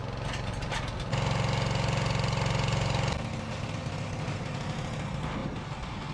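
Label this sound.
water pump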